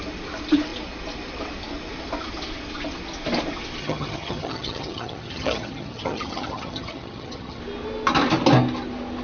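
Water running steadily from a tap into a sink, with a few sharp knocks and clatters; the loudest cluster of knocks comes about eight seconds in.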